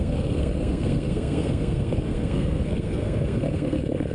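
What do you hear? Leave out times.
Trail motorcycle riding along a rough dirt road: the engine running steadily at road speed, with clattering from the bike over the rutted track.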